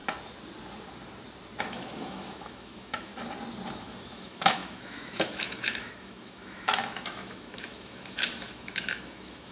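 Irregular knocks and clicks of a kitchen knife on a plastic cutting board while chopping dried figs, then hard almonds dropping and clicking onto the board. The loudest knock comes about four and a half seconds in.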